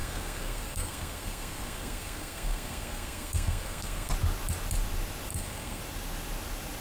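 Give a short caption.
Computer mouse clicking: about ten faint, sharp single clicks at irregular intervals, over a quiet steady room background.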